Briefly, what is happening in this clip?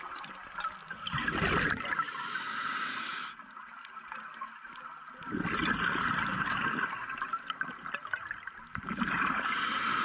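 Scuba diver breathing through a regulator underwater: about four slow breaths, each a hissing inhale and a long stretch of bubbling exhaled air.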